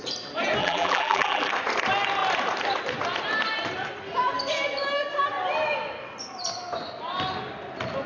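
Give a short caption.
Basketball bouncing on a hardwood gym floor during play, with many short strikes.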